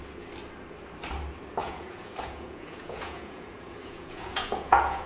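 Hands kneading and punching a stiff ball of flour dough in a large stainless steel bowl. The dough and hands land in irregular dull thuds, with short metallic knocks from the bowl, which grow louder near the end.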